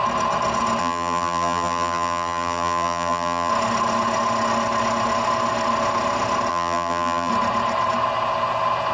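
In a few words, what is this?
milling machine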